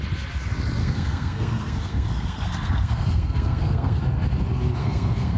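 Turboprop engine of a 1:4-scale model DHC-2 Beaver running on a low pass while towing a glider: a thin, steady, very high turbine whine over a loud, dense propeller rumble.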